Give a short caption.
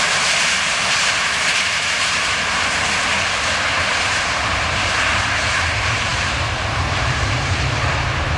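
Boeing 727 freighter's three Pratt & Whitney JT8D turbofans at takeoff power on the takeoff roll.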